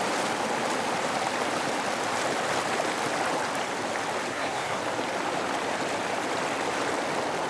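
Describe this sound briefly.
Steady rush of a river flowing over rocks.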